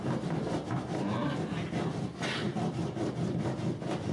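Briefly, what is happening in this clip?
Basenjis play-fighting, growling and scuffling in two long bouts, with a couple of sharp knocks in the pause between them.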